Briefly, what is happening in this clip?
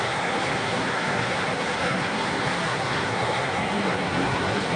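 Loram rail grinder at work on the rails: a steady, harsh rushing noise from the grinding stones on the steel rail, over the low drone of the machine's diesel engines.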